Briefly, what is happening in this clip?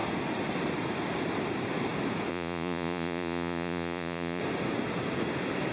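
Victoria Falls, the Zambezi River plunging into its gorge: a steady, unbroken rush of falling water.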